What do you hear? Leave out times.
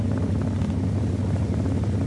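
Engines of several small modified motorcycles running steadily as they ride along together in a group, a continuous drone.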